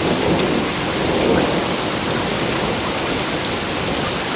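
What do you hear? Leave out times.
Thunder rumbling over steady rain.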